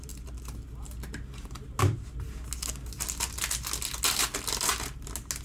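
Trading-card pack wrapper crinkling and tearing as it is ripped open, loudest between about three and five seconds in. A single knock comes about two seconds in.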